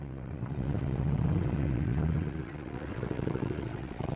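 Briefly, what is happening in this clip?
Wind rushing over the microphone of a moving motorcycle.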